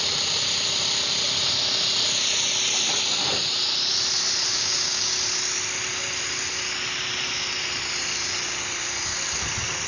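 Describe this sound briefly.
Small steam turbine on a Mamod boiler spinning on live steam: a steady hiss of escaping steam with a high whine that rises and falls in pitch and a steady hum.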